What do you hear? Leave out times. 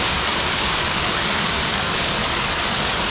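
A small waterfall on a forest stream, rushing steadily over mossy boulders.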